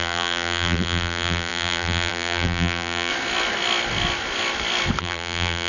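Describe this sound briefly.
GoldStar window air conditioner with a noisy compressor running: a steady mechanical drone with a faint hum, carrying across the street. Footsteps thud softly on the asphalt.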